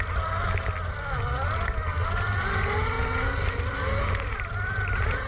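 Electric dirt bike's motor and drive whining as it rides, the pitch sliding up and down with the throttle, over a steady low wind rumble on the microphone and a few sharp knocks from the bumpy track.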